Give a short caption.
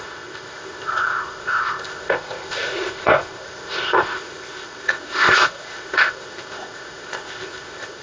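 Hardwood table legs and clamps being handled on a workbench: a string of sharp, separate knocks and clacks of wood and clamp parts.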